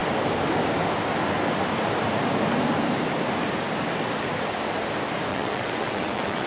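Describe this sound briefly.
Steady outdoor ambient noise: an even rushing hiss with no distinct events.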